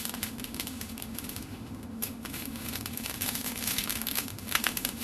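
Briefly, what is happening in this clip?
Strips of clear plastic zip-lock bags holding diamond painting drills crinkling as they are handled and turned over, with irregular crackles and sharp ticks throughout.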